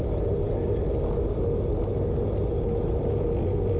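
Wind rushing over a camera microphone while cycling at speed: a loud, steady rumble with a constant hum running under it.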